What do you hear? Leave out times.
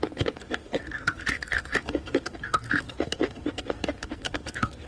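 Sticks of school chalk being bitten and chewed right at the microphone: dense, irregular crunching and crackling.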